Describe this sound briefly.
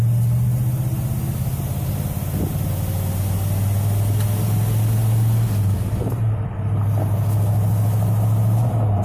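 A 1969 Ford F100's 390 cubic-inch V8 running on the road, heard from inside the cab as a steady low drone.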